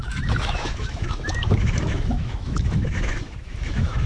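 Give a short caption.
Low, uneven rumble of wind buffeting the microphone in a small boat, with scattered knocks and clicks from handling the fish and tackle.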